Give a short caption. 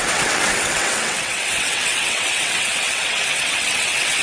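Steady rain: an even hiss of falling drops, unbroken and without pauses.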